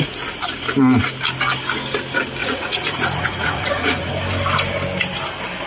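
Close-up crunchy chewing of crispy pork-rind chicharon, a scatter of small crackles, with a short hummed "mm" at the start and another about half a second in. Crickets chirr steadily in the background.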